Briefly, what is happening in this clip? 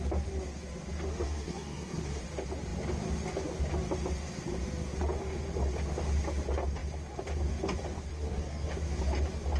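Off-road vehicle driving over rough ground: a steady low engine and drivetrain rumble with frequent short knocks and rattles.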